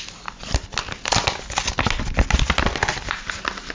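Packaging being handled and unpacked: crinkling rustles with sharp clicks and snaps, busiest from about a second in until near the end, with the loudest snap just over a second in.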